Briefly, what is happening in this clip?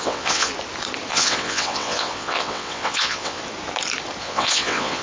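A child chewing a soft sandwich with her mouth closed: faint, close-up mouth sounds, a string of small irregular clicks and smacks.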